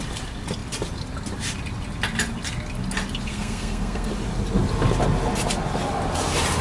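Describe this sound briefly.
Fluid dripping from the underside of an opened automatic transmission case: irregular small drips and ticks over a low steady hum.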